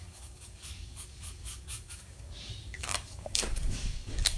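A marker scratching across paper in short strokes as a section is coloured in, then a few louder knocks and bumps near the end.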